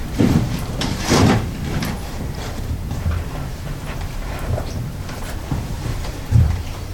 Wachendorf, Bruder-Klaus-Kapelle
05.07.2008, 15:30
im inneren der bruder-klaus-kapelle, besucher, geflüster, stille.
Feldkapelle für den Heiligen Bruder Klaus, gebaut von Peter Zumthor, Hof Scheidtweiler, Mechernich-Wachendorf, eingeweiht am 19. Mai 2007.
Deutschland, July 2008